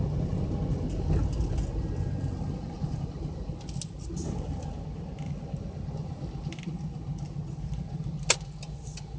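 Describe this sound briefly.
Car engine and road noise heard from inside the cabin.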